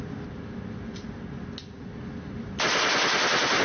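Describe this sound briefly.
AR-15 rifle with a muzzle brake firing full-auto.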